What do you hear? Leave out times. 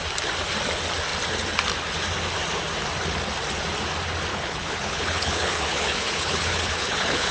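Small sea waves washing steadily against a rocky shore.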